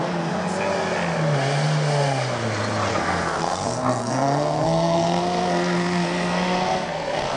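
Rally car engine coming off the throttle, its revs falling for about three seconds, then picking up again and revving hard as the car accelerates away, before easing off near the end.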